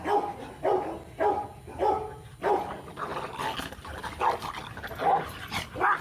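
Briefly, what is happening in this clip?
Rottweilers barking during rough play.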